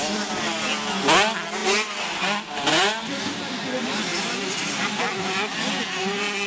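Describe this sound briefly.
Several 125 cc two-stroke motocross bikes racing on a dirt track, their engines revving up and down over one another as riders accelerate, shift and jump.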